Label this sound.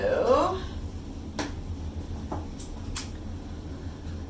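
voice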